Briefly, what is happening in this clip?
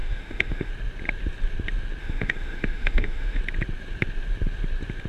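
A mountain bike being ridden, picked up by a camera on its handlebars. There is a steady rumble of tyres and wind, with irregular rattles and knocks from the bike and mount jolting over bumps.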